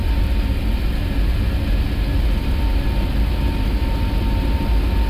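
Airbus A321neo takeoff roll heard from the flight deck: the engines at takeoff thrust and the wheels on the runway make a steady, deep rumble as the jet accelerates past 100 knots toward V1.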